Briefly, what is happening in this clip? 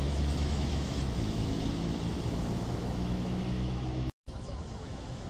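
A steady low engine drone with several low pitched tones, over the hiss of surf and wind.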